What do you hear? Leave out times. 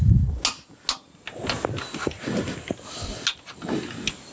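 Long click-type torque wrench ratcheting on the steam chest cover nuts, letting out several sharp clicks, often in pairs, as it reaches its set torque.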